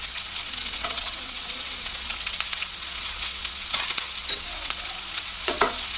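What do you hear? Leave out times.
Minced garlic and other chopped aromatics sizzling in hot oil in a nonstick pan, stirred with a wooden spatula that knocks and scrapes against the pan.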